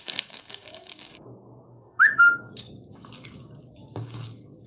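Hands mixing raw mutton pieces with spices in a steel bowl, with a short loud whistle about two seconds in that rises and is then held briefly, plus a few clicks.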